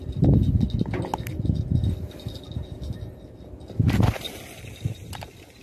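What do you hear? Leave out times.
Handling noise from a phone held and moved close to the hand: irregular knocks and thumps.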